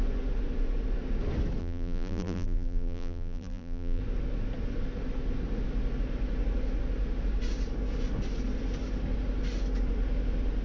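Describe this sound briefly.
Irisbus Cityclass city bus with an Iveco Cursor natural-gas engine, heard from the driver's seat while driving: a steady low engine drone and rumble, with scattered short clicks.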